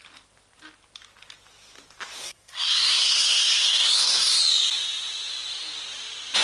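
Small toy-frame quadcopter's motors and propellers spinning up with a high whine about three seconds in. The pitch rises briefly as the throttle goes up, then settles lower and dies away. Light handling clicks come before it, and a sharp knock comes near the end.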